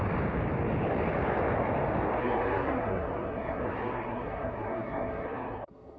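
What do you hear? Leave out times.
De Havilland Canada Dash 8 turboprop running on the runway.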